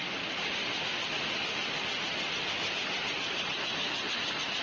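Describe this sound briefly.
Air-jet towel looms running at speed in a weaving shed: a loud, steady, fast clatter of the looms' beating, with a strong hiss over it.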